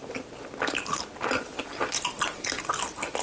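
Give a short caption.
Close-miked eating sounds.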